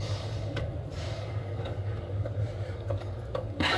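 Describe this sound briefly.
Metal parts and tools clinking as they are handled.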